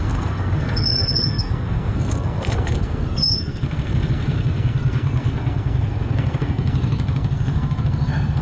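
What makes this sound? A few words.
motorcycle engine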